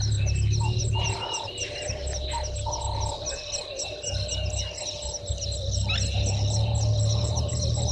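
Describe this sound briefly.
Natural dusk chorus of frogs calling, with short bird chirps and a fast, even high ticking of insects. Under it a low rumbling noise swells and fades.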